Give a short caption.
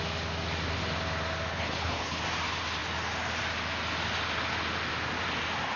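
Scania V8 truck running on a wet motorway: steady hiss of tyres and spray on the wet road over the low, steady drone of its open-piped V8.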